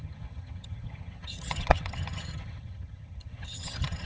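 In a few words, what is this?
fishing reel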